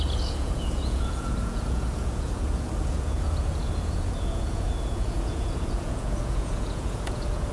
Sunday afternoon, ideling in the sun, on a pile of wood, at the nothern most edge of the city, listening to the ambience
(Sony PCM D50, DPA4060)